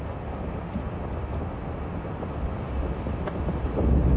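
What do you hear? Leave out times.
Vehicle on the move.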